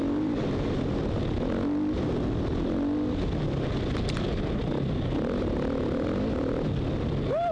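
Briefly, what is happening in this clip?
KTM 450 XC-W dirt bike's four-stroke single-cylinder engine running hard on a rough trail, loud and close, its pitch rising and falling with the throttle.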